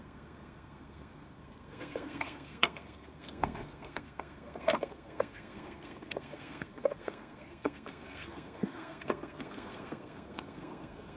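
Irregular light clicks and knocks of hand work on a car's cooling system: the coolant hose and its wire spring clip being handled and fitted onto the thermostat housing. The clicks start about two seconds in and come at uneven intervals.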